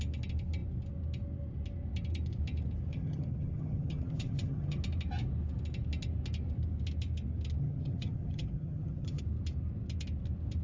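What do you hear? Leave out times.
Tractor engine running steadily as it drives along: a loud, even low rumble.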